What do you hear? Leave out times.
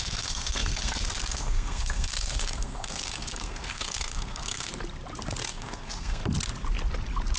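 Water splashing and lapping against a plastic kayak hull in irregular bursts, with a crackle of fine, rapid clicks.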